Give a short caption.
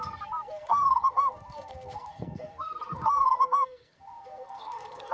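Zebra dove (perkutut) cooing over and over.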